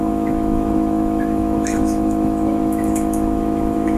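A few faint light clicks from small make-up items being handled and passed between hands, over a steady electrical-sounding hum.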